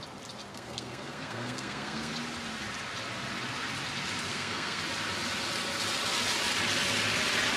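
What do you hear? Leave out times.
Rain falling with many separate drop hits.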